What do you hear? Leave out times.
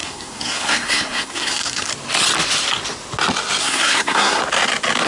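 Scissors cutting paper.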